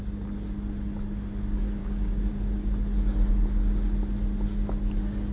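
Marker pen writing on a whiteboard: a run of short, irregular scratchy strokes, heard over a steady low hum.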